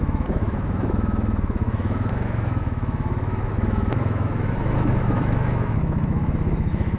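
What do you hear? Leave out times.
Honda Rubicon ATV engine running steadily under a rider on a rough trail.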